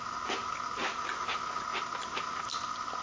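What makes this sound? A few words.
chewing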